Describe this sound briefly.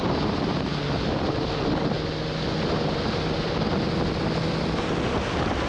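Wind rushing hard over the microphone of a camera on a moving motorcycle, with the bike's engine running steadily underneath and its pitch rising gently a couple of times as the throttle opens.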